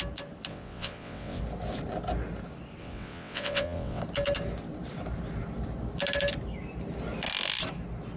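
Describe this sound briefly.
PEX-style hose-clamp ratcheting crimp tool clicking in short runs as its handles are squeezed, pinching a clamp down onto a rubber AC hose.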